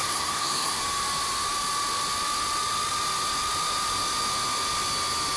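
GEPRC CineLog35 FPV quadcopter's brushless motors and 3.5-inch propellers whining steadily at cruising throttle, under a constant rush of wind noise. The whine holds one high pitch that drifts only slightly.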